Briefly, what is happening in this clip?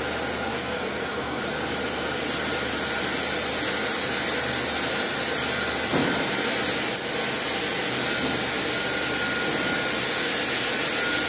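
Timber cut-off saw line machinery running.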